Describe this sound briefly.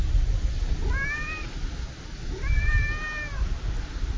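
A long-haired brown tabby-and-white cat meowing repeatedly, seven meows in all.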